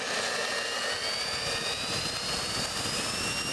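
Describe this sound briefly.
Milwaukee 4210-1 magnetic drill press running with no load.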